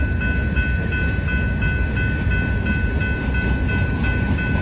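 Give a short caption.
Freight train's cars rolling past.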